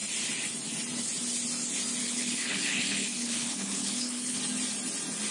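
Steady loud hiss, with faint low tones coming and going underneath.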